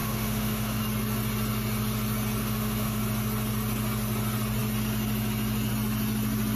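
A steady low hum over an even hiss, unchanging throughout.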